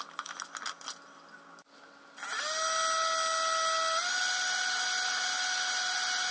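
Cordless drill spinning a stirring rod in a jar of copper sulfate solution, mixing a copper-plating electrolyte: a steady motor whine that starts about two seconds in, steps up slightly in pitch partway through and cuts off suddenly near the end. Before it, light crackling as the crystals are poured from a foil packet.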